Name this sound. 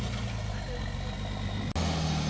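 truck engine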